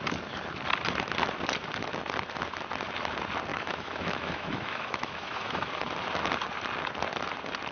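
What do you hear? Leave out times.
Bicycle tyres rolling over snow: a steady crackling crunch, dotted with frequent small clicks and rattles.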